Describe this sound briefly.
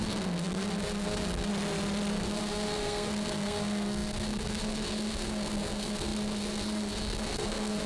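Aosenma CG035 quadcopter's brushless motors and propellers humming steadily, heard close up from a camera strapped to the drone. The pitch shifts a little a few times, over heavy wind noise on the microphone.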